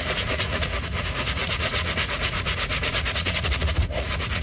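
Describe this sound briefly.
Rubbing and brushing on a white leather sneaker: a terry towel wiped over the upper and a bristle brush scrubbed inside the shoe.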